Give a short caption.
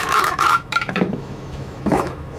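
Small parts being handled and fitted by hand: scattered clicks, taps and clinks of screws, metal brackets, fittings and MDF plate pieces.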